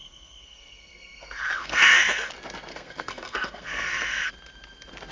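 Crows cawing: two harsh calls, the first and louder about a second in, the second about a second and a half later.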